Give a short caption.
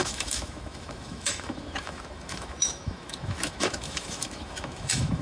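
Farm jack being pumped to pull a fence post.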